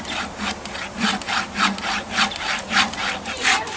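Hand saw cutting through a log of firewood on a sawhorse, in quick, even back-and-forth strokes, several a second.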